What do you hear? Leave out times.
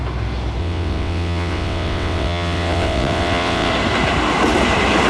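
Tobu 20400 series electric commuter train approaching and running past on double track, with a rumble and a rhythmic clatter of its wheels over the rail joints.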